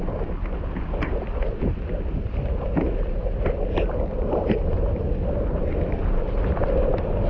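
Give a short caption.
Mountain bike riding down a dirt trail, heard through an action camera: wind buffeting the microphone over the rolling noise of the tyres, with frequent sharp clatters and knocks from the bike over rough ground.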